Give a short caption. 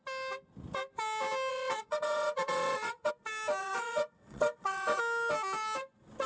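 Multi-tone telolet horn on a Toyota Fortuner playing a fast tune of short horn blasts that jump from pitch to pitch.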